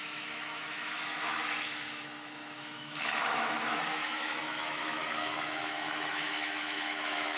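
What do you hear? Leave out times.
Align T-Rex 550E electric RC helicopter flying aerobatics overhead: a steady high-pitched motor and gear whine over the whoosh of the rotor blades.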